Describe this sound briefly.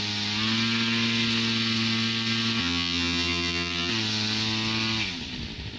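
Single-cylinder engine of a large RC model airplane run up on the ground: it rises from idle to high revs and holds, steps higher, drops back to idle.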